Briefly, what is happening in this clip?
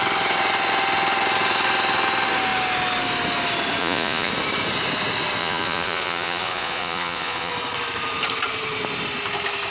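VST Shakti power tiller's single-cylinder diesel engine running under load while its rotary tines churn the soil.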